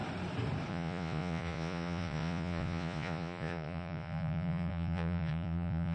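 A loaded vehicle's engine labouring as it drives through deep floodwater. The engine note gets louder and steadier from about halfway. A few sharp knocks come from the vehicle near the middle.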